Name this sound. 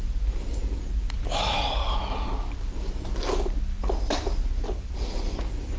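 gasp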